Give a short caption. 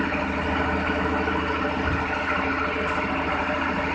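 Kato HD450SE tracked excavator's diesel engine running steadily as the arm swings and dumps soil into a truck bed, a continuous low hum with no break.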